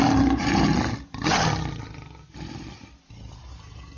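A lion roaring twice: a loud roar right at the start, a second, shorter one about one and a half seconds in, then a weaker rumbling tail fading out.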